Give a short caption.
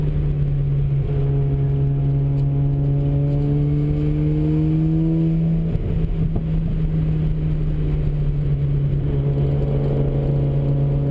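Mazda RX-7's twin-rotor rotary engine heard from inside the cabin while lapping a race track.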